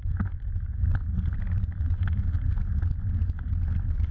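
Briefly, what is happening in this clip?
Steady low rumble of wind buffeting an action camera's microphone while riding fast over a bumpy grass trail, with the hiss of tyres through long grass and an occasional knock from the bumps.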